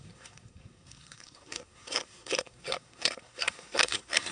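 A knife blade scraping the outer layer off a crocodile's hide in quick repeated strokes, about three a second, starting a little under two seconds in.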